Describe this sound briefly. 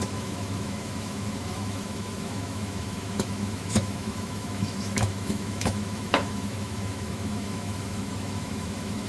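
A metal spoon clicking and knocking at irregular intervals as chili sauce is dug out of a nearly empty bottle and tapped into a pan, over a steady low hum.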